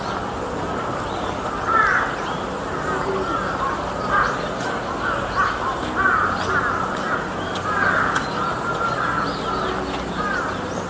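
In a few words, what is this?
crow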